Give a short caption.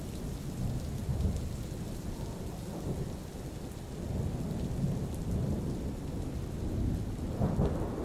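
Thunderstorm: thunder rumbling almost continuously.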